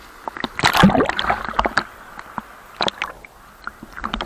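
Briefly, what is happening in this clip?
Big sea waves breaking on the shore.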